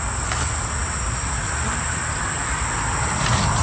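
Steady high-pitched insect drone from crickets or other insects, with a low rumble underneath and a couple of faint clicks.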